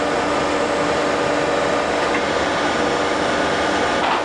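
Steady mechanical hum with an even hiss from a compression moulding press running in a workshop.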